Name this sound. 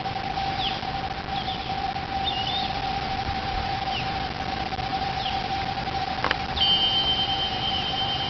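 tingsha cymbals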